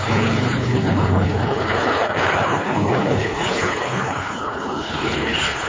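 An engine running steadily: a low hum under a broad rushing noise, loudest in the first couple of seconds and easing slightly after.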